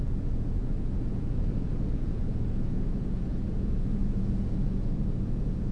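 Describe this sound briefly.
Automatic drive-through car wash machinery running with a steady low rumble.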